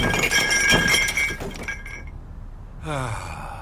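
Crash of ceramic teapot and teacups onto a table, followed by clattering and clinking with ringing tones that die away over about two seconds. A short falling tone follows about three seconds in.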